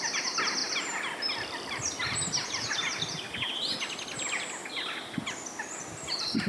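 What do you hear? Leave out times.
Dusk chorus of several wild birds singing and calling over one another.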